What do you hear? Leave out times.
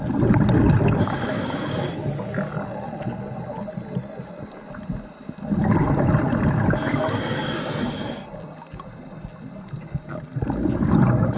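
Scuba diver breathing underwater through a regulator.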